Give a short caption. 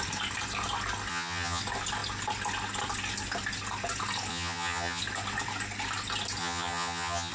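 Aquarium water circulating: a faint, continuous trickle and fizz of bubbles and moving water, dotted with tiny drip-like ticks, over a steady low hum.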